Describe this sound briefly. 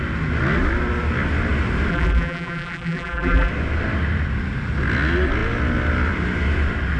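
Yamaha YZ450F single-cylinder four-stroke dirt bike engine revving up and falling back over and over as the rider accelerates, shifts and brakes around a motocross track. A steady low wind rumble on the helmet-camera microphone runs underneath.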